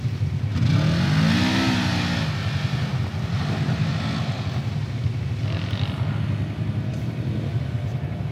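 Side-by-side UTV engine running, revving up and back down about half a second in, then a steady low drone.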